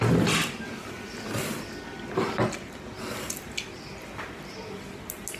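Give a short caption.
Close-up eating sounds: chewing, lip smacks and small clicks as food is eaten by hand.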